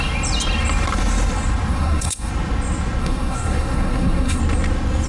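Steady low outdoor rumble with one sharp click about two seconds in.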